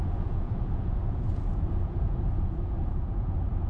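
Steady road and tyre noise inside the cabin of a VW ID.4 electric car on snow tyres, coasting at about 100 km/h with the motor unloaded: an even low rumble with a faint hiss above it.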